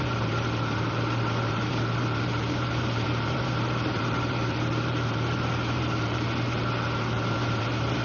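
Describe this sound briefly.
Piston engine and propeller of a single-engine light airplane running steadily in flight, heard inside the cabin as a loud, even drone with a strong low hum.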